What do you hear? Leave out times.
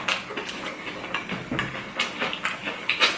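Close-up chewing of a mouthful of popcorn chicken wrap: a string of irregular small wet clicks from the mouth and food, with no rhythm.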